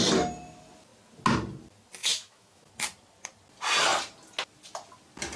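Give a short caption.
Home kitchen cooking sounds: knocks and clinks of pots, a wok and utensils, and water sloshing.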